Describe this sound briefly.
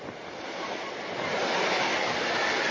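Freight train of tank wagons passing close alongside the platform: loud rumbling of steel wheels on rails with the clatter of wagons over the rail joints.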